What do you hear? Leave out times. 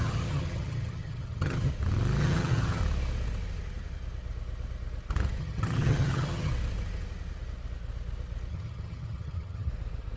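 Harley-Davidson Road King's Milwaukee-Eight 107 V-twin breathing through Miller Cleveland slip-on mufflers.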